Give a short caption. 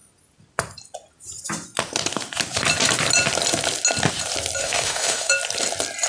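A block of red-dyed homemade gym chalk being crushed by hand: a dense run of crumbling crunches and crackles.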